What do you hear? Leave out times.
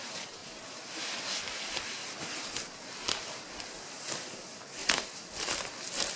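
Nylon hammock fabric rustling as a person climbs out of a hammock.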